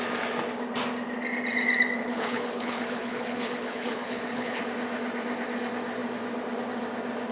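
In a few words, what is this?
lathe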